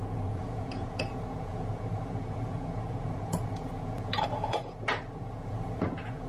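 A few light clinks and knocks of a fork and a glass jar of cornichons being handled on a counter, scattered through the second half with the sharpest near the end, over a steady low hum.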